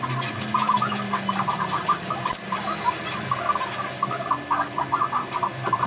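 Craft knife cutting foam board: quick, squeaky scraping strokes with scattered ticks, and one sharp click about two seconds in. The sound seems sped up along with the picture.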